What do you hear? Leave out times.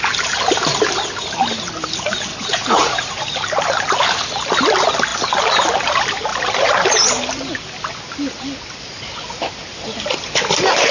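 Shallow creek water trickling and sloshing around a person wading in it, with small irregular splashes.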